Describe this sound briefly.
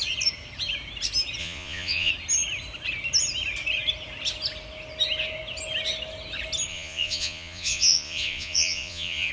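Dawn chorus: many songbirds singing and chirping at once in dense, overlapping bursts.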